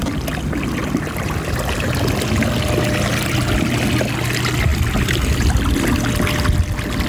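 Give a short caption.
Water trickling and lapping around a kayak's hull.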